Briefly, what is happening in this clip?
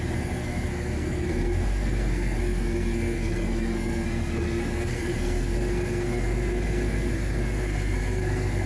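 Fishing boat's engine and deck machinery running steadily: a deep rumble that swells and eases a few times, under a steady mechanical hum.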